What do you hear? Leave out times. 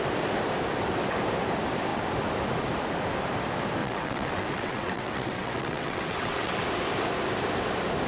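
Surf washing and breaking at the shoreline, a steady rushing hiss, with a few faint knocks.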